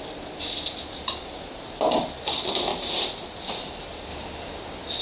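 Hot glue gun and driftwood being handled in a glass fishbowl: small clicks and scrapes, with one loud knock a little over one and a half seconds in as the glue gun is set down on the table.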